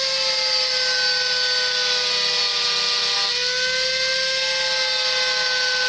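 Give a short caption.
Angle grinder driving a tiny Manpatools belt cutter attachment, running with a high whine as it carves into a wooden block, its pitch shifting as it is pressed into the wood.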